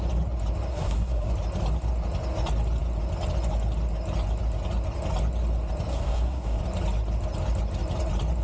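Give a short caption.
Mopar 318 small-block V8 running steadily, heard close up under the hood.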